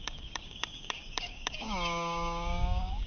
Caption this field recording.
Laysan albatross dancing ... Sand Island ... Midway Atoll ... open lavaliers on mini tripod ... back ground noise and windblast ...